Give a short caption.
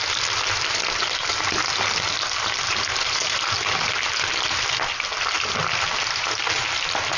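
Salo and sliced potatoes frying in a hot skillet: a steady sizzling hiss of fat, with scattered sharper crackles and clicks.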